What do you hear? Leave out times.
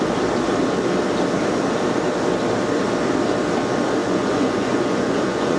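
Aquarium filtration running: a steady hum and rush of the filters and aeration moving water and air, with faint steady tones in the hum.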